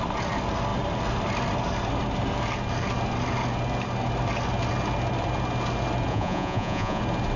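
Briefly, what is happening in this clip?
Steady running noise of a Boeing 727-200's three turbofan engines at idle, heard inside the cockpit.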